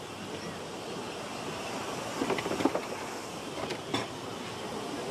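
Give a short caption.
Narrow-gauge railway carriages rolling slowly, a steady rumble with wheels knocking over the rail joints at uneven gaps.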